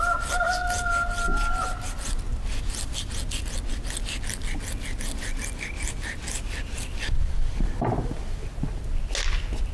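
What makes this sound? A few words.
knife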